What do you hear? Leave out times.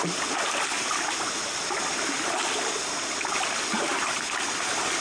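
Water trickling and running steadily.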